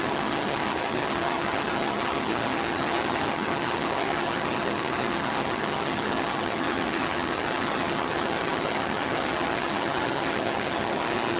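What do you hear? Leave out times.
Ornamental fountain splashing steadily as its water jet and tiered pools pour, a loud, even rush of water.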